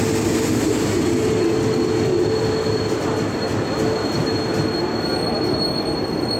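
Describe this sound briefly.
Passenger coaches (n-Wagen) of a train hauled by a class 111 electric locomotive rolling slowly into the platform with a loud, steady rumble of wheels.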